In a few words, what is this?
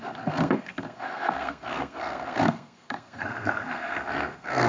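hand file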